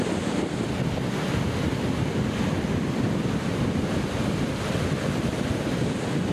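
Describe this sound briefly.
Rough storm surf breaking and washing up a sandy beach in a steady, loud rush, with wind noise on the microphone.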